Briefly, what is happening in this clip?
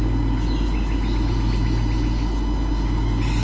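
Steady electrical hum from the nest camera's audio feed.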